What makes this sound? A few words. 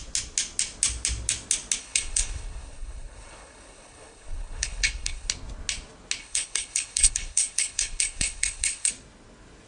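scissors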